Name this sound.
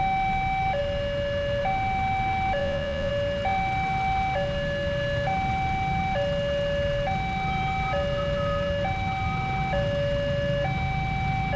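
level crossing alarm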